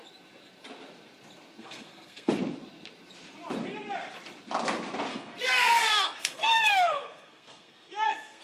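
A 16 lb bowling ball hits the old wooden lane with a heavy thud about two seconds in, then crashes into the pins about two seconds later. Loud whooping cheers follow: the strike that completes a perfect 300 game.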